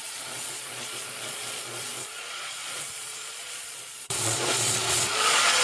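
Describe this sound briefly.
Handheld angle grinder grinding a rusty steel transmission-adapter face flat, a continuous grinding noise whose pitch rises and sags as the load changes.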